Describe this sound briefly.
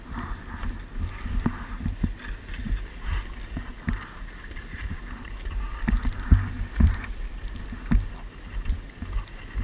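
Skis sliding and scraping over packed piste snow while skiing downhill, with wind buffeting the microphone in irregular low thumps and rumble.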